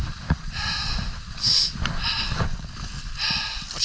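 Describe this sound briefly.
Continuous scraping of sliding over packed, groomed snow, mixed with wind rumbling on the microphone and many small clicks and chatter, during a fast descent.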